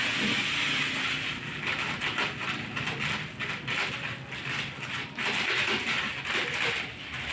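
Contents of plastic bags being emptied into a large metal wok. The plastic crinkles and rustles, with scattered clicks and knocks from handling; the loudest knock comes about two-thirds of the way through.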